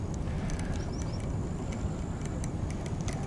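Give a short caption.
A cricket trilling steadily and high over low outdoor background noise, with scattered faint clicks.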